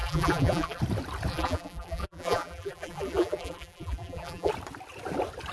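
Lake water splashing and sloshing in short irregular splashes as a sack is worked in the shallows against rocks. About two seconds in the sound cuts off sharply, then quieter sloshing, squelching and dripping follow as wet green algae, the bait, is handled and squeezed in a plastic tub.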